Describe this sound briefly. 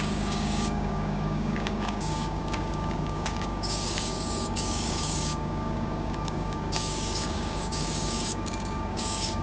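Aerosol spray paint can hissing in a series of short and longer bursts as a graffiti piece is painted on a freight car, over a steady background hum.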